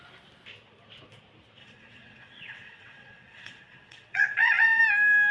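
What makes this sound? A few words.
rooster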